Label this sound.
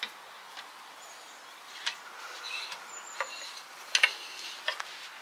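wrench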